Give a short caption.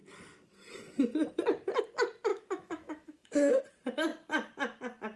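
A woman laughing.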